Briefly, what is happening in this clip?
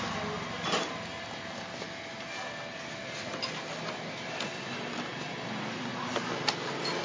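Plastic side fairing panels of a Kawasaki motorcycle being handled and pressed into place by hand, with a few sharp clicks, over a steady low hum.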